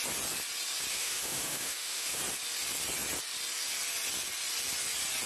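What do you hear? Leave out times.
Wooden handle of a billhook being sanded.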